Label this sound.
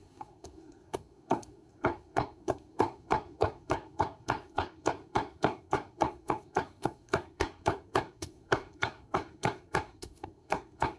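knife chopping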